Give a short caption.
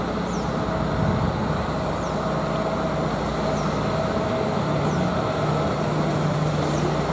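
Hitachi ZX200 hydraulic excavator's diesel engine running steadily under working load.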